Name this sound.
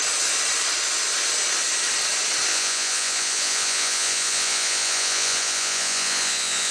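circular saw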